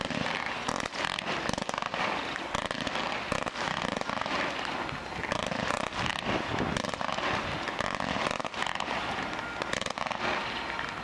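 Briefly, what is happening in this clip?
Fireworks going off without pause: a dense, continuous crackle of bursting stars, cut by many sharp pops and bangs.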